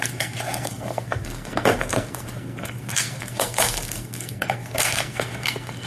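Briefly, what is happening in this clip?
Trading-card packs and cards being handled: irregular crinkling and rustling of pack packaging, with cards sliding and tapping against each other.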